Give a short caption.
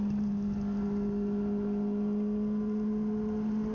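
Yamaha R6 sport bike's inline-four engine running at steady high revs, heard from the rider's seat as a loud, even drone.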